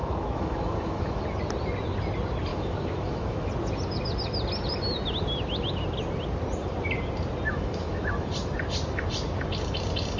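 Songbirds singing in trees: scattered chirps, with a descending trill of quick notes about three and a half seconds in and a run of short sharp clicks near the end, over a steady low background rush.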